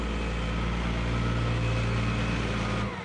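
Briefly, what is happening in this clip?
Diesel engine of a Kalmar DCE 100-6 heavy forklift running as the machine drives and manoeuvres.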